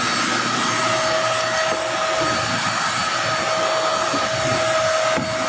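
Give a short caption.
Deerma DX700 600-watt 2-in-1 handheld vacuum cleaner running steadily while its floor nozzle is pushed over a hardwood floor: a loud rush of air with a steady whine from the motor.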